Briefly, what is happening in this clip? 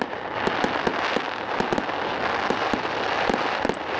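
Fireworks going off in a dense, continuous barrage.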